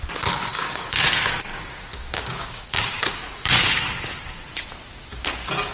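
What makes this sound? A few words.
basketball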